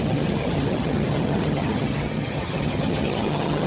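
Rough surf breaking and washing up a sandy beach, with wind buffeting the microphone. A wave washes in louder near the end.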